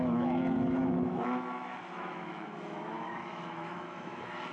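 Several racing car engines running hard together, their overlapping notes rising and falling as the drivers rev through a corner. The engines are loudest in the first second or so, then ease off slightly.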